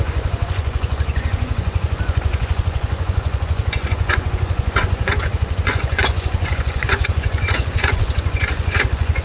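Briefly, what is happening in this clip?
Steady low engine rumble with a fine, even pulse, like an engine idling, unchanged throughout.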